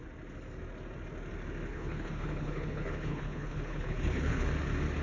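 A 1968 Unimog 406's six-cylinder diesel and its single-row PZ maize chopper running, growing steadily louder. A steady low hum joins about two seconds in, and a deeper one a little past four seconds.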